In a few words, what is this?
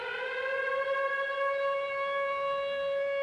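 siren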